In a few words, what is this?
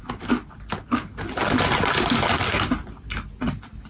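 chewing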